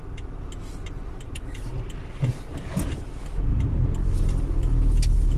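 Car's turn indicator ticking evenly inside the cabin over a low engine idle; about three and a half seconds in, the engine note rises as the car pulls away into a left turn.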